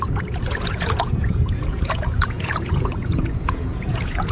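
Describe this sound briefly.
Shallow seawater lapping and splashing right at the microphone.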